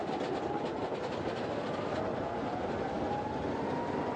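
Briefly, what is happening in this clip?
Class 33 'Crompton' diesel locomotive standing with its Sulzer eight-cylinder engine running.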